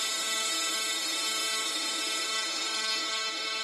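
AC TIG welding arc on aluminum, a steady buzz made of many evenly spaced tones, at the 200 Hz AC frequency the machine is set to.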